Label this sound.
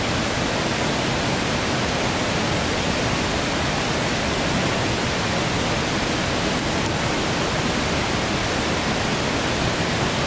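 hammer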